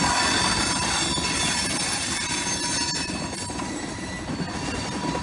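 Loaded covered hopper cars rolling slowly past on jointed track: a steady rumble of steel wheels on rail, with a steady high-pitched squeal from the wheels and a few light clicks.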